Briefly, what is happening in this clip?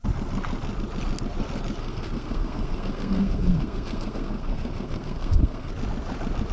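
Steady low rumble of wind and water around a small open boat at sea.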